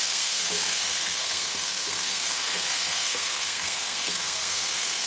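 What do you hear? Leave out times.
Tomato, onion and spice masala sizzling in a pot with its lid off, stirred and scraped now and then with a wooden spoon.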